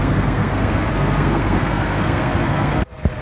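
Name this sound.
rushing water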